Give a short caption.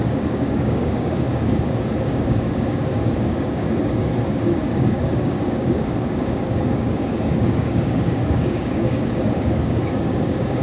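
Passenger train running along the track, heard from inside the carriage: a steady rumble of the wheels and carriage.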